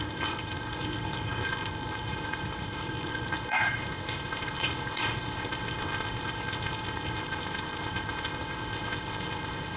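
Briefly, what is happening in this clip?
A wooden spatula stirring chicken feet in a simmering adobo sauce in a metal pot, with faint sizzling over a low steady hum and scattered knocks of the spatula against the pot.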